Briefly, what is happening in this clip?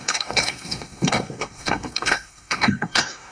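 Metal knife blade scraping and chopping into stony ground and loose gravel: irregular runs of scrapes and metallic clinks with a few sharper strikes, stopping briefly now and then.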